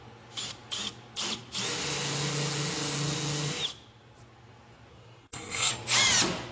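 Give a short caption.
Power drill running in short trigger pulls.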